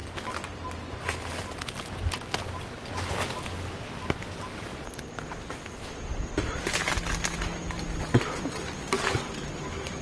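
Irregular rustling and crackling of dry leaves and twigs in forest undergrowth, busiest about six and a half to nine and a half seconds in. A thin steady high tone comes in about halfway through.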